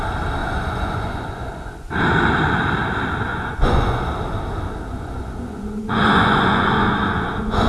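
Heavy breathing: long breaths in and out, each lasting about two seconds. A low steady tone joins in during the second half.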